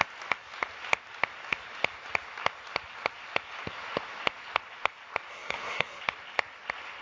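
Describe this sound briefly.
Audience applauding and cheering.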